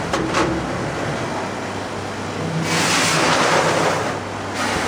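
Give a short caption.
Automatic vertical form-fill-seal granule packaging machine running with a steady low hum.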